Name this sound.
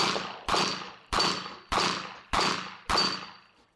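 revolver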